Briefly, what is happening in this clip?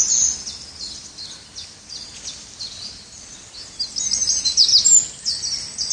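Songbirds singing in spring woodland.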